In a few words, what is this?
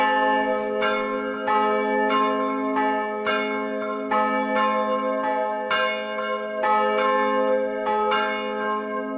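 church bell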